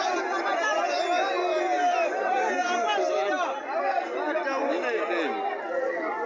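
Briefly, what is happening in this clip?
A crowd of many voices shouting and calling out over one another, with no single speaker standing out.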